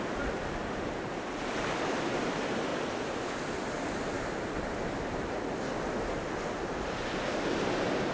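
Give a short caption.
Sea surf breaking and washing up the beach.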